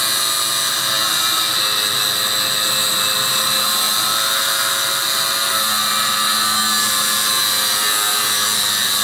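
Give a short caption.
Angle grinder with an abrasive cutting disc running steadily at full speed with a high whine, cutting into the steel shell of a refrigerator compressor.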